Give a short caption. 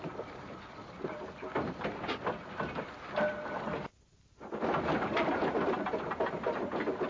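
A heavy vintage road vehicle running, giving a dense rumbling clatter.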